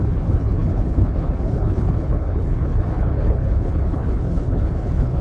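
Steady low rumble on the open deck of the car ferry Ritsurin 2 under way: wind buffeting the microphone over the ship's engine and water noise.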